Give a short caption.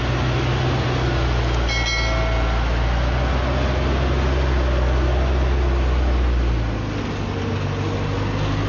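Diesel engine of a Dongfeng logging truck loaded with acacia logs, running steadily under load at low speed.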